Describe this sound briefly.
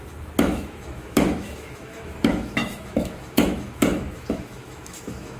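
Meat cleaver chopping raw chicken on a wooden tree-trunk chopping block.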